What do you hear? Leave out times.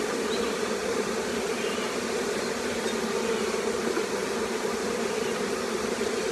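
Honeybees humming around an opened hive: a faint, steady low drone that holds one pitch throughout.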